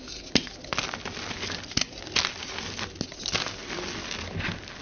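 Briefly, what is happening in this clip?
Bare hands crushing and crumbling dyed gym chalk blocks into powder: a dense run of crunching, crackling squeezes with a soft, dusty crumble.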